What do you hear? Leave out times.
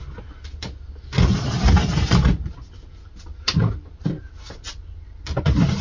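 Rummaging through clear plastic storage boxes: boxes and lids scraping and knocking, and the contents rustling, in irregular bursts with a few sharp knocks between quiet gaps.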